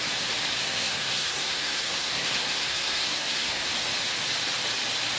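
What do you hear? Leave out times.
Fountain water jets shooting up and splashing back down into a shallow pool: a steady, even rush of falling water.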